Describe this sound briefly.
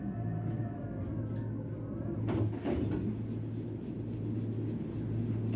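Inside a moving Bombardier Flexity Outlook tram: a steady low hum and rolling rumble.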